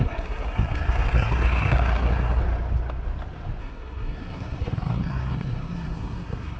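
A motor vehicle engine running close by, loudest about one and a half seconds in and then fading. A steadier, lower engine hum follows from about four and a half to six and a half seconds in.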